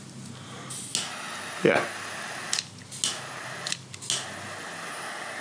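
S.T. Dupont MaxiJet jet-flame butane lighter being fired: several sharp clicks of its ignition and a steady hiss of the jet flame from about half a second in, the hiss briefly cutting out and returning a few times.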